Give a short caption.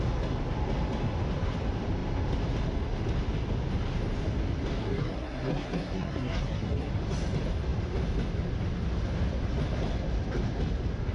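Passenger coaches of a long-distance express train rolling past: a steady rumble of wheels on rail with frequent clicks as the wheels pass over rail joints.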